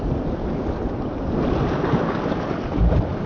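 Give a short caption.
Sea swell washing and breaking against rocks, with wind buffeting the microphone.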